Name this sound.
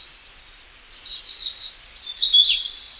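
songbird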